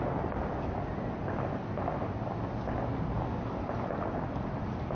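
Fireworks display: a dense, continuous run of many bursts and crackles that blend into one steady rumble.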